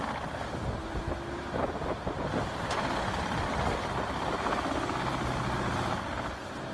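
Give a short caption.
Truck-mounted, crane-fed wood chipper running steadily under a loud engine drone.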